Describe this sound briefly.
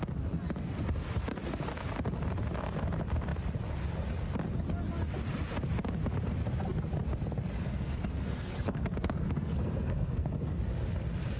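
Fireworks display firing in a continuous barrage: many sharp cracks and bangs over a steady deep rumble, with no pause.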